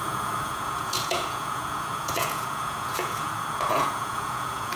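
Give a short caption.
Kitchen knife chopping an onion on a cutting board.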